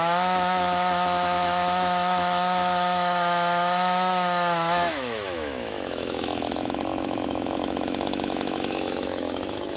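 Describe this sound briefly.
Neo-Tec NCS5800 58cc two-stroke chainsaw, a Zenoah clone, bucking ash logs.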